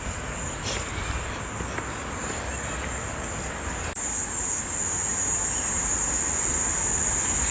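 Steady high-pitched shrilling of insects, growing louder about three and a half seconds in.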